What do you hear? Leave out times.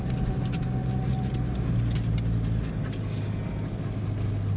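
Car cabin noise as the car drives: a steady low engine and road hum, with scattered light taps of rain on the car.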